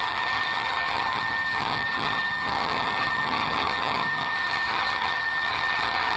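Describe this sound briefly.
Handheld hair dryer blowing steadily while drying a wet dog's thick coat: an even rush of air with a thin steady whine over it.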